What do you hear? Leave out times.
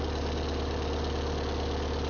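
Antonov An-2's nine-cylinder, 1000 PS radial engine and four-blade propeller running steadily in flight, a continuous heavy drone. Its low pitch changes abruptly a few times.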